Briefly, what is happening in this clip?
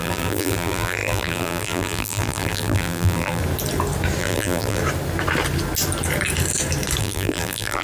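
Close-up eating sounds of spotted babylon snails (keong macan) in chili sauce: wet sucking and chewing, with the hard shells clicking against one another and the glass plate at irregular moments. A steady low hum sits underneath.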